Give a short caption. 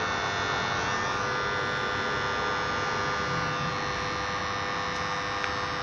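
The two-winding ballast choke of a 400 W high-pressure sodium light fixture hums loudly and steadily while the lamp stays dark. The owner puts this down to a short circuit in the lamp socket, which leaves the choke running into a dead short.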